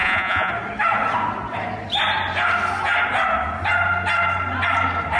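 Dog barking over and over in a quick steady string, about two barks a second.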